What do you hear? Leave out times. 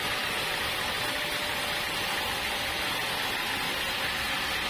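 Band sawmill running, its upright band blade sawing lengthwise through a large timber.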